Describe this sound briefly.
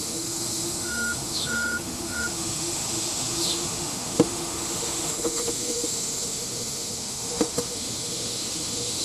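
Steady high-pitched drone of insects.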